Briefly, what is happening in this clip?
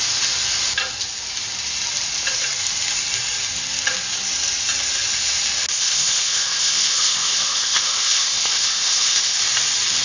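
Lamb chops sizzling on a hot electric grill plate: a steady frying hiss.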